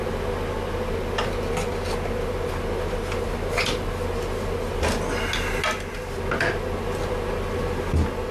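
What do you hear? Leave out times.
Scattered clicks and knocks of plastic and metal chainsaw parts being handled and fitted, a few of them sharper, over a steady low hum.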